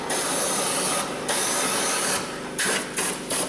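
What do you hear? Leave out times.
An air-and-water flush gun blasts compressed air and water through the engine's open coolant passages, hissing and spraying in bursts as the trigger is pulsed on and off many times.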